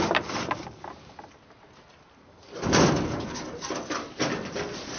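Two steel garage door leaves swung open one after the other: a stretch of rough noise as the first opens, a lull, then another from about three seconds in as the second opens.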